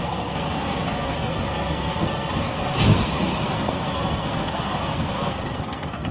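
2006 Kenworth T800 truck tractor's diesel engine running steadily, with a short hiss of air from its air brake system about two and a half seconds in.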